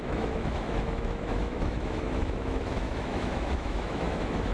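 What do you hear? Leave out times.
Motorcycle riding at speed, a steady engine hum under heavy wind noise on the microphone.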